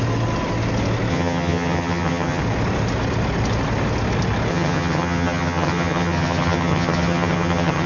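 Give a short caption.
Diesel semi truck (Western Star 4964) pulling an end-dump trailer.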